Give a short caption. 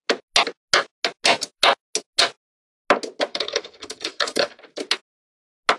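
Small magnetic balls clicking sharply as blocks and a sheet of them snap onto a stack of magnetic balls. The clicks come singly or in quick runs.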